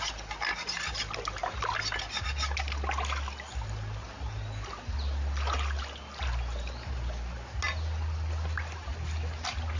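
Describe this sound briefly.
Hands scrubbing and rubbing a plucked duck carcass in shallow stream water, with irregular scraping strokes, splashes and water dripping and trickling off the bird.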